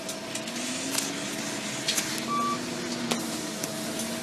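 Transit bus engine and drivetrain heard from inside the bus while it drives, with a low whine that rises in pitch and then holds steady. A brief high beep about halfway through and a sharp click soon after.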